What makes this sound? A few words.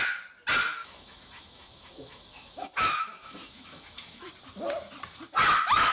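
dog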